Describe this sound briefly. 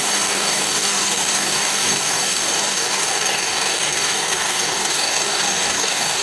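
Metal lathe running steadily while machining a cast-iron truck brake cylinder clamped on its carriage: a continuous mechanical machining noise carrying several steady tones.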